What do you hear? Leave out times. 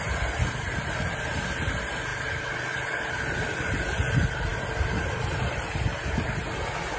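Richpeace L1500 high-speed multi-needle quilting machine running as it quilts a comforter: a steady mechanical noise with a faint steady tone.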